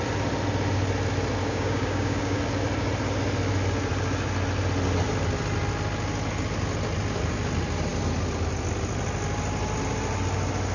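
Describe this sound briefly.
Massey Ferguson 385 tractor's four-cylinder diesel engine running steadily under load, powering a wheat thresher through its PTO shaft, with the thresher's drum whirring as sheaves are fed in.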